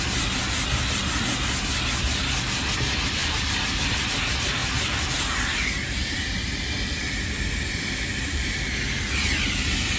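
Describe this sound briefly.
Body filler on a car door being hand-sanded with a 3M sanding block and sandpaper: steady, rapid back-and-forth rasping strokes, over a continuous rush of air from the dust-extraction hose on the block.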